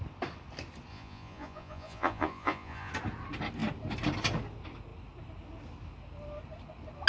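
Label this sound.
rooster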